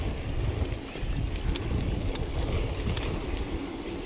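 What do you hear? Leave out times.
Mountain bike descending a dirt trail at speed: wind buffets the microphone over the tyres rolling on packed dirt, with scattered knocks and rattles from the bike over bumps.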